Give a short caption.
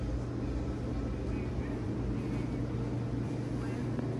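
Street ambience with a motor vehicle passing.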